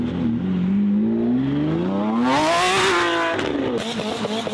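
Lamborghini Aventador SVJ's V12 accelerating hard, its engine note climbing steadily in pitch for about two seconds before breaking off. About four seconds in, it cuts suddenly to a smaller car's engine pulling away with a choppier, crackling note.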